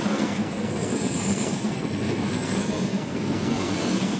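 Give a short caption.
Passenger multiple-unit train running into the station and past on the platform track.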